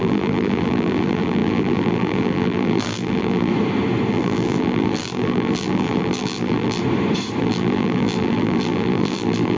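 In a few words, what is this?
train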